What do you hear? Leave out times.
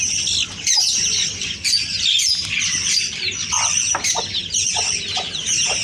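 Aseel chicks peeping in a dense, continuous chorus of high chirps, with a few short lower calls mixed in.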